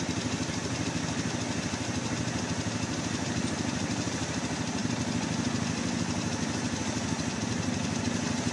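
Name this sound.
ATV engine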